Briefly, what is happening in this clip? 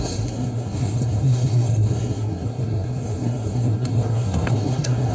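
Steady engine and road noise heard from inside a car's cabin as it drives.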